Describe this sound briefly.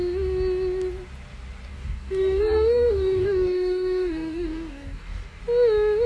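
A woman humming a tune with her lips closed, in three long phrases with short breaks between them.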